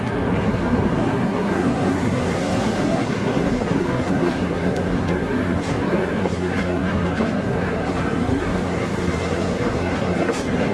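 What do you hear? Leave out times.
Stainless-steel passenger coaches rolling slowly past, their wheels clicking now and then over rail joints, over a steady low hum from the train.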